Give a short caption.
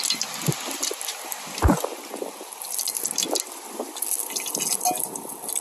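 Curry chicken cooking in a pot over a wood fire: faint, scattered crackling and sizzling.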